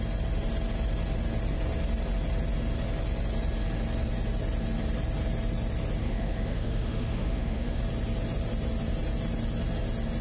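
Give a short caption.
Helicopter turbine engine and rotor running steadily, heard from on board: a constant high whine over a low drone.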